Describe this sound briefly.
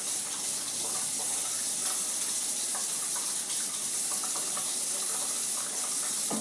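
Single-lever bathroom faucet running steadily into a ceramic vessel sink, the stream splashing over a baby's hands.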